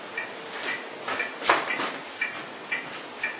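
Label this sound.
clock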